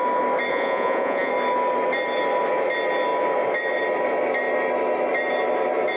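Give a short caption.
O gauge Conrail GP30 model diesel locomotive running slowly on three-rail track. Its onboard sound system plays a steady diesel engine drone.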